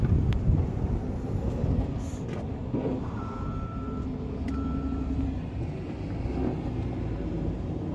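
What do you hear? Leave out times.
A motor vehicle running as a steady low rumble.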